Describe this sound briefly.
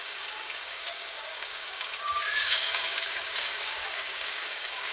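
Chicken sizzling and simmering quietly in a wok, a steady hiss.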